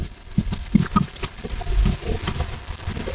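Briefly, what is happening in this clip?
Sheets of paper being handled and leafed through: irregular soft rustles with scattered small clicks and taps.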